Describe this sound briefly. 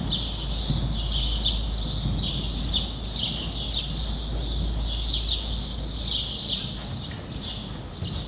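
Small birds chirping continuously, over the rhythmic footfalls of a ridden horse moving on arena sand.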